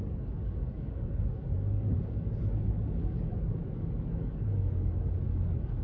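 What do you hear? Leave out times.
Car driving on a wet road, heard from inside the cabin: a steady low engine and road rumble with tyre noise.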